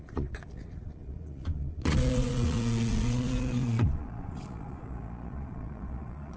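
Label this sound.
power window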